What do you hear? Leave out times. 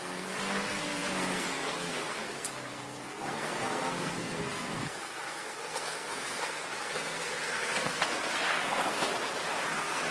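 Land Rover Defender's engine running under load, its pitch rising and falling as it crawls along a muddy track, over the steady hiss and slosh of tyres through wet mud and leaves.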